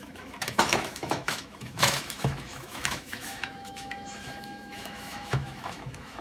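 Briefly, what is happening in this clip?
Plastic pastry mat being unrolled and smoothed out on a wooden table.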